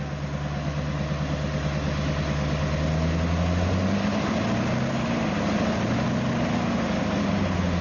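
Scania R580 truck's open-piped V8 diesel pulling, its revs climbing over a few seconds, holding, then easing back down. Two short high hisses come about halfway through.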